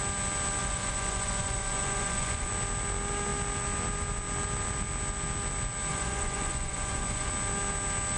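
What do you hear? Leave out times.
Electric motor and pusher propeller of an AXN Floater-Jet RC foam plane in flight, heard from a camera on the airframe: a steady whine with even overtones and a thin high tone, over rumbling wind noise.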